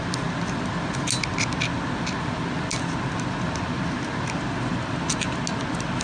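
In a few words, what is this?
screwdriver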